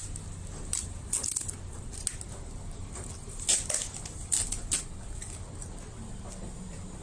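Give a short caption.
Plastic stretch-wrap film and cardboard of a shipping box crinkling and rustling as the box is handled and turned, in irregular crackly bursts over a steady low hum.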